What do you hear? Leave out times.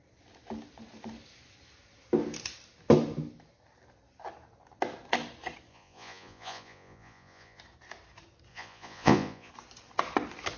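Cardboard box and plastic packaging being handled on a tabletop: scattered knocks and taps of the box and tray against the table, with stretches of paper and plastic rustling and sliding.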